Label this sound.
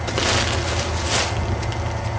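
footsteps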